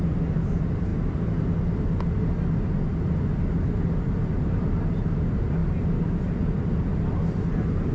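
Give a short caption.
Steady cabin noise inside a Boeing 787-9 airliner: engines and rushing air make an even, low rumble that does not change.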